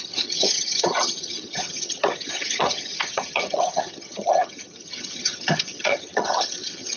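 Wooden spoon stirring and scraping jasmine rice as it toasts in hot oil in a frying pan: irregular scrapes and rattles of the grains against the pan, over a light sizzle.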